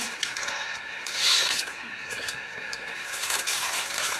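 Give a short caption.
Hot Cheetos being chewed: scattered faint crunches and clicks over a steady low background hum.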